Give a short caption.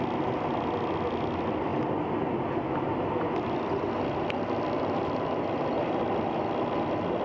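Interior running noise of an EP2D electric multiple unit moving at speed: a steady rumble of wheels on rail and running gear, heard from inside the passenger car.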